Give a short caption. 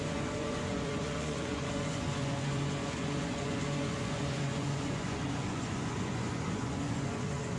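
A John Deere 5830 self-propelled forage harvester and a silage truck running side by side while chopping corn: a loud, steady engine drone with machinery noise.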